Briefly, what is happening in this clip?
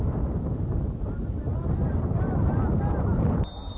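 Wind rumbling on the microphone under distant shouts from players on the field.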